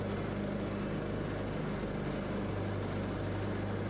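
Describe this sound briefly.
Craftsman T130 riding lawn tractor's engine running steadily under load while mowing with the cutting deck engaged, a loud, even hum that holds the same pitch throughout.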